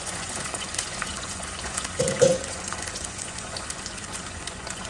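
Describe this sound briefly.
Water pouring from a jug into a hot pan of vegetables.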